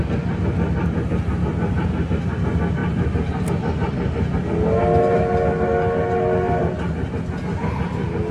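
Wattman electric mall train's whistle sounding two blasts of about two seconds each, a chord of several tones, over the steady low rumble of the train running.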